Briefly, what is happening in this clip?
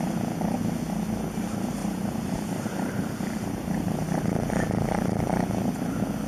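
Kitten purring steadily while being rubbed in a towel.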